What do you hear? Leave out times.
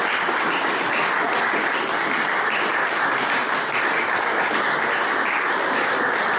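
Small audience clapping steadily, applause welcoming performers as they walk on.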